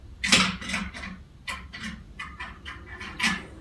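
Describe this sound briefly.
Scattered plastic clicks and clacks of small toy cars being handled against a toy car carrier truck.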